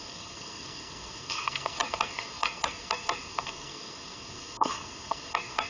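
Sharp clicking taps in quick pairs, each pair about a fifth of a second apart: three pairs in the middle and another pair near the end, with a few fainter ticks between.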